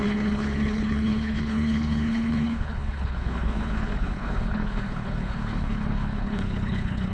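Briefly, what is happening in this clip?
Daihatsu Midget II's small three-cylinder engine heard from inside the cabin while driving with a manual gearbox: the revs climb and fall over and over, and the pitch drops suddenly several times, as at gear changes.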